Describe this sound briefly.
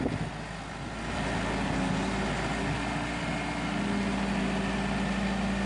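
2005 New Holland LT190B compact track loader's four-cylinder turbo diesel running as the machine drives on its tracks and raises its loader arms.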